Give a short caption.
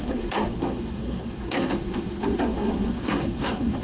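Irregular clicks and knocks of a screwdriver and screws against the sheet-steel side cover of a Dell Inspiron 620 desktop case as the last two cover screws are fitted, over a steady low hum.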